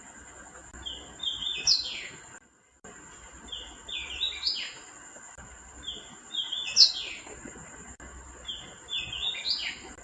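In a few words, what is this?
songbird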